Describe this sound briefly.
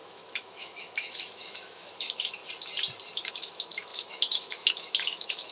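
Batter-coated onion flower stalks deep-frying in hot cooking oil in a kadai: a sizzle of fine crackles.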